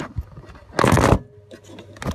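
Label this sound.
computer parts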